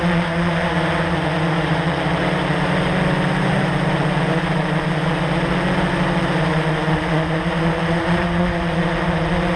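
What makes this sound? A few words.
quadcopter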